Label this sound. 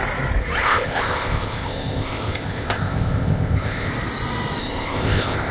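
RC car motor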